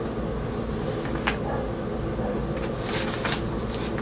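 Brief rustles of large glossy magazine paper being handled and turned, a few short scrapes, over a steady low hum of room noise.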